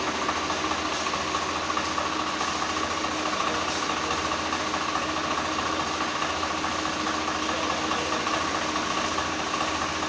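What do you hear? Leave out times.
Tractor engine running steadily while driving a centrifugal water pump through its PTO shaft and a V-belt and pulley drive.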